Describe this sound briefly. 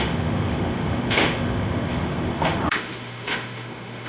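Plastic cat flap clacking several times as it swings shut behind a cat. After a cut, a treadmill runs with a faint steady hum and a few light taps as a cat walks on the belt.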